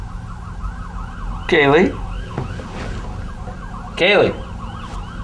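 A siren-like sound: a faint, fast warbling tone that runs on, with a louder swooping wail twice, about two and a half seconds apart.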